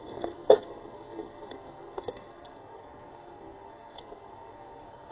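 A single sharp knock less than a second in, over a steady low hiss with a few faint scattered ticks.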